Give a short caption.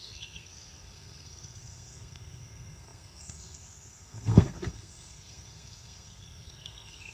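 Birds chirping and singing off and on, over a steady high-pitched insect drone.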